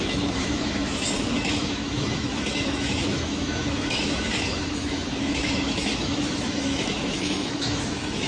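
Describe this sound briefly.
Union Pacific freight cars rolling past close by: a steady rumble of steel wheels on rail with repeated clicks as they cross the rail joints.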